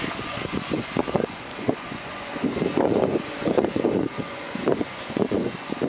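Riding noise on a bicycle-mounted camera: uneven wind buffeting and jolting on the microphone, with car traffic on the street.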